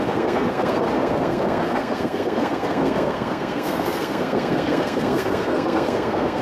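Passenger train running steadily along the track, heard from an open carriage window: a constant rumble of wheels on rail with a few faint clicks.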